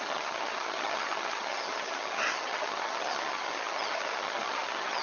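River current running over a shallow gravel riffle: a steady rush of water. Faint short high chirps repeat about once a second, and a short louder burst comes about two and a half seconds in.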